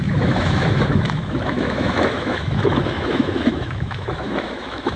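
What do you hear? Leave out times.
Water splashing and sloshing as a hippo wades back into a waterhole, a rushing wash with many small splashes through it.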